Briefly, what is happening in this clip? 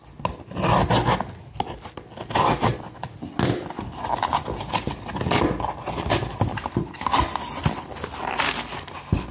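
A trading-card pack's wrapper being torn open and crinkled.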